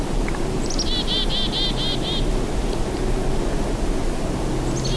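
Black-capped chickadee giving its chick-a-dee call twice: a brief high opening note, then a quick run of about seven buzzy 'dee' notes, first about a second in and again near the end.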